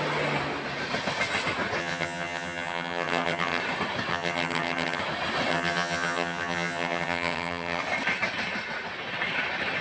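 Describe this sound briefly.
Express passenger train hauled by a WAP-7 electric locomotive passing at speed.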